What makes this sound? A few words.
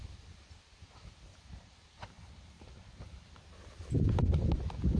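whistle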